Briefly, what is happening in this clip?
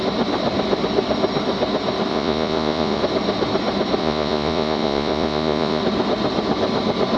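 Helicopter running on the ground with its rotor turning, a steady engine sound with a fast, even pulsing.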